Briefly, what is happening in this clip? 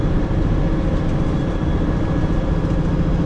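Tanker truck's engine and road noise heard from inside the cab while driving, a steady drone with a low hum.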